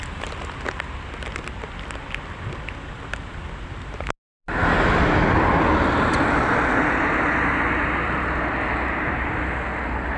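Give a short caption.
Footsteps crunching over concrete, gravel and grass, with scattered clicks over a steady low rumble.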